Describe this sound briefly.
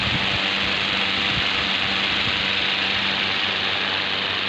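Evaporative air cooler's fan motor running, a steady whir with a hum.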